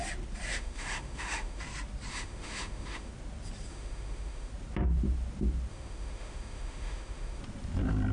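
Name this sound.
lens threads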